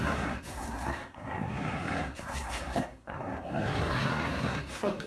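Husky grumbling and growling in three long drawn-out phrases, the complaining noise of an upset dog, with a brief sharper call near the end.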